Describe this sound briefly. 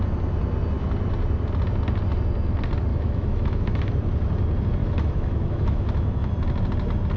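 Inside a moving city bus: a steady low rumble of engine and road.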